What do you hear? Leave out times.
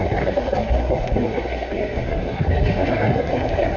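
Muffled underwater gurgling and bubbling, air escaping from a Sea Trek surface-fed walking helmet, with irregular low thumps scattered through.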